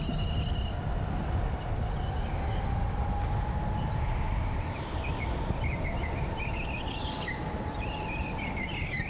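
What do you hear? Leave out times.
Go-kart driven hard on an indoor concrete track, heard from the driver's seat: a steady rumble and a motor whine whose pitch sags and rises with speed, with the tyres squealing through corner after corner.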